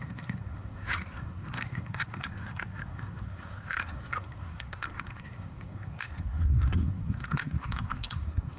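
Plastic toy truck parts handled and pressed together: a scatter of sharp clicks and snaps as the upper body is fitted onto the wheeled chassis, with a stretch of low rubbing and handling noise about two-thirds of the way through.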